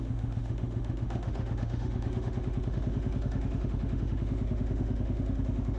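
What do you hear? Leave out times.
Vintage tractor engine running steadily at low speed as the tractor drives along, with a rapid, even beat of firing pulses.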